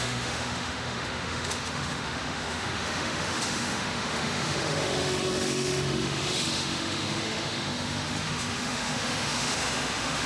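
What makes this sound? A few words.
traffic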